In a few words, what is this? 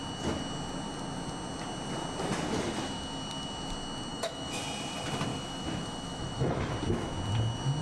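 subway train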